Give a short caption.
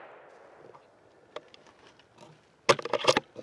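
A single gunshot at a squirrel in the woods.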